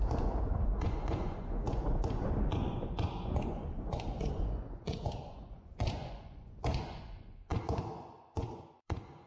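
A low rumble of thunder dies away while a series of sharp taps on a hard surface goes on, two or three a second at first, then spacing out toward the end, each with a short ringing echo.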